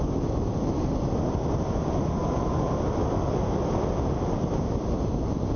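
Car driving at speed, heard from a camera on its hood: steady wind buffeting on the microphone over engine and tyre rumble.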